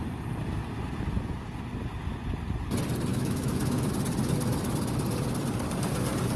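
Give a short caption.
TX34 combine harvester running while cutting wheat: a steady engine drone with the clatter of the header and reel.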